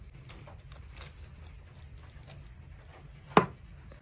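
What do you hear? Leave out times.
A few sharp knocks and clinks of a metal bowl and spoon against a metal baking tray.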